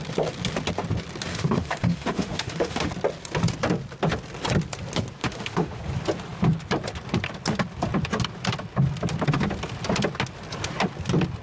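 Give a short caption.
Hail pelting a car's roof and windscreen, heard from inside the car: a dense, irregular clatter of countless small impacts over a steady hiss.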